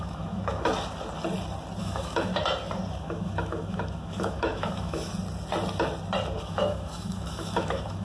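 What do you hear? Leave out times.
Wooden spatula stirring chunks of jackfruit curry in a pressure cooker, with irregular knocks and scrapes against the pot throughout, over a steady low hum.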